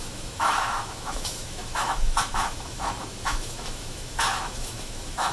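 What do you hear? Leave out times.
Sharpie marker tip dragging across paper in short, irregular strokes while outlining a drawing.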